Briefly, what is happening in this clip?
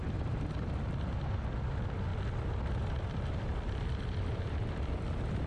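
Racing kart's engine running hard at speed on a dirt oval, heard from a camera mounted on the kart, mixed with heavy wind rush. The noise stays loud and even without a break.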